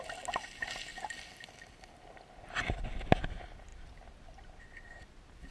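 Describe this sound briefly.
Water splashing and gurgling as the microphone goes under the surface of a shallow river.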